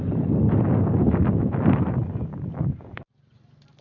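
Wind buffeting the microphone: a loud, uneven rumbling noise that cuts off suddenly a little after three seconds in.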